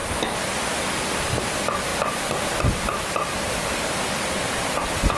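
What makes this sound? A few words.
hammer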